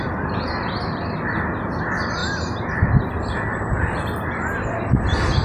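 Small birds chirping and calling over a steady background noise, with a single sharp plastic click about five seconds in, as a quick-connector on a pressure-washer inlet hose is fitted.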